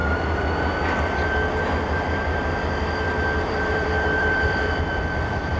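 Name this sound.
diesel locomotive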